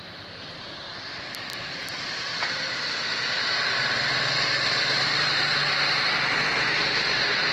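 A motor vehicle passing close on the road: its engine and tyre noise swells over several seconds and is loudest near the end.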